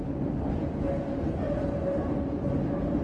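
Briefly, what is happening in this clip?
Chicago Transit Authority 'L' rapid-transit train running on the steel elevated structure: a loud, steady noise of wheels on the rails.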